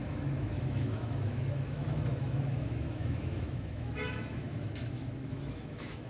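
Steady low city traffic rumble, with a short vehicle horn toot about three and a half seconds in.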